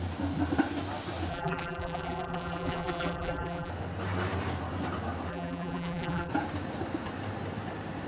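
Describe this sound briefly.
Articulated city trams running on street track.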